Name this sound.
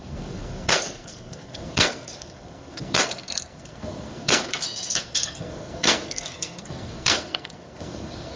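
air gun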